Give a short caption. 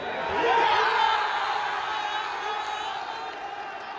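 Football crowd singing and shouting in the stands.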